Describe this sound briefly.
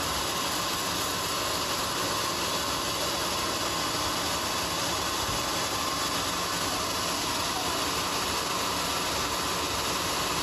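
Sawmill saw cutting through a teak log: a steady, unchanging mechanical noise.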